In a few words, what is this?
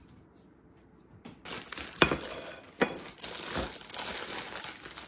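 plastic bag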